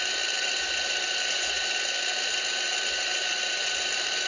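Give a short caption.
DeWalt DWS780 305 mm sliding mitre saw starting up with a rising whine and running through a cut in a 4x4 tanalised treated fence post.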